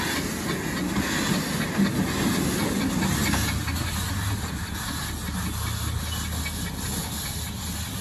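Miniature steam locomotive pulling away, steam hissing from its cylinders. A low steady rumble sets in about three and a half seconds in.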